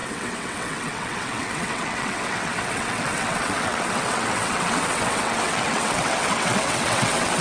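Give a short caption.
Garden fountain jets splashing down into their pool.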